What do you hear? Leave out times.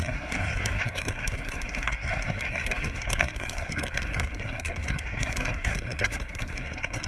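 Dog sled running over packed snow: a steady hiss and rattle from the sled, with low wind rumble on the microphone.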